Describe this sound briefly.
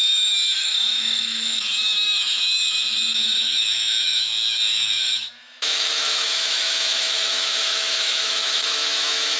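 Electric power tools running steadily with a motor whine, in several short clips that change abruptly, each at a slightly different pitch.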